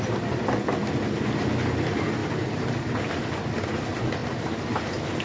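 Steak sizzling on a hot cast-iron ridged grill pan: a steady frying hiss with scattered small pops.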